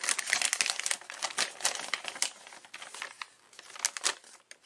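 Folded paper instruction leaflet being unfolded and handled, crinkling and rustling. The crackling is densest in the first couple of seconds and thins out toward the end, with a few sharper crinkles about four seconds in.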